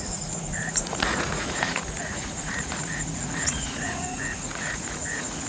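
A frog calling from the bushes: a short high note repeated steadily about three times a second, starting about half a second in. Under it, a steady high-pitched insect chorus.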